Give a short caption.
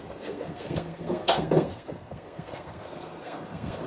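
Hard plastic parts of a split air conditioner's indoor unit knocking and clattering as its front panel and grille frame are handled.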